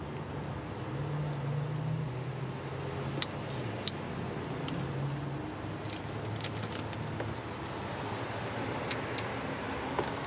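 Car engine running, a low hum that rises and falls in pitch over a steady rush of noise, with a few sharp clicks scattered through it.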